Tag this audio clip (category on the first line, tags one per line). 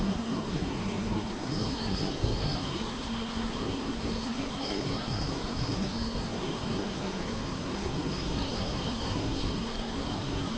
Soundscapes > Nature
alice-holt-forest
data-to-sound
modified-soundscape
natural-soundscape
raspberry-pi
soundscape